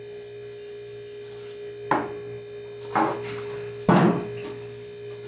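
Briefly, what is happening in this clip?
Dishes and plastic containers handled while washing up at a kitchen sink.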